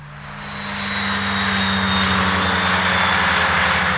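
Propeller aircraft engine droning overhead, swelling over the first second and then holding steady.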